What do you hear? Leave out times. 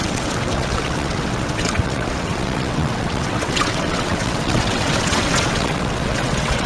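Fast river current rushing steadily through rapids.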